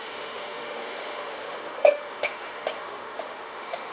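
Beer being poured from a glass bottle into a tilted glass: a light clink at the start, then a soft stream of liquid with five short gurgles about half a second apart from about two seconds in.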